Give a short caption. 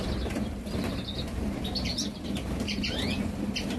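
A flock of canaries chirping and twittering, many short rising and falling calls overlapping.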